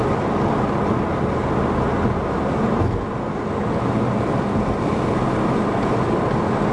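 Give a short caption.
Steady road and tyre noise with a low engine hum from a car cruising at highway speed.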